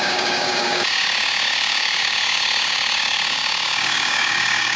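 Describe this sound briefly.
A small motor running steadily in several short spliced clips.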